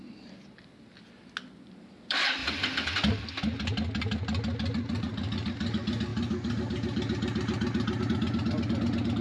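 Honda Shadow Ace V-twin cold-starting through Vance & Hines Cruzer pipes with the baffles removed. After a click it fires about two seconds in, revs up briefly, then settles into a loud, steady, pulsing idle that creeps a little louder.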